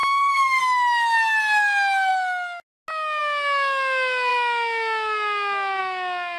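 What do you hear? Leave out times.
Football ground siren: a motor-driven siren winds up quickly to a loud wail.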